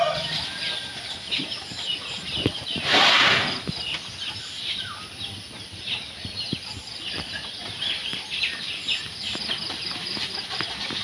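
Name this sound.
rooster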